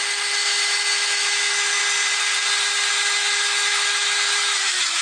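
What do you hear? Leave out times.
Electric motor of a REC-CN58 Robo Crimp battery-powered hydraulic crimping tool.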